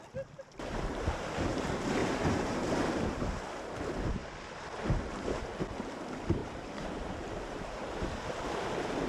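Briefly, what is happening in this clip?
Rushing river water around a kayak, with wind buffeting the camera's microphone in low, uneven thumps.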